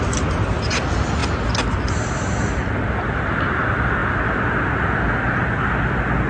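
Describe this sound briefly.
Steady low outdoor background noise.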